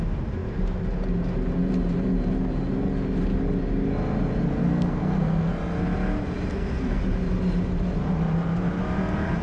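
SN95 Ford Mustang engine heard from inside the cabin on a hard autocross run. The engine note falls off about three and a half seconds in as the driver lifts, climbs steadily under acceleration, then drops again near the end when it slows for the next section.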